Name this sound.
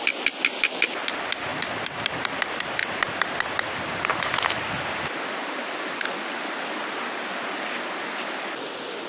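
tapping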